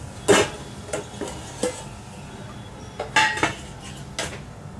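Steel kitchenware clinking as a wire spider skimmer is handled against a steel kadai and vessel: a series of sharp metal clinks and knocks, the loudest about half a second in, then a quick run of three a little over three seconds in.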